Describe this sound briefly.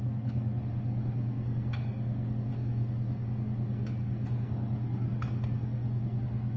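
Steady low hum, with a few light clinks of a metal spatula against a ceramic plate and the fish on it.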